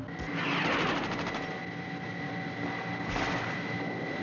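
Armoured vehicle's engine running steadily under a high whine, with a rapid burst of gunfire about a second in and another sharp shot a little past three seconds in.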